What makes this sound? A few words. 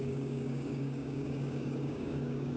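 trolling motor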